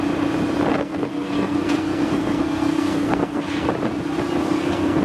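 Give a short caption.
Rushing, splashing whitewater of big waves breaking along a moving boat's hull, over a steady engine drone, with wind buffeting the microphone.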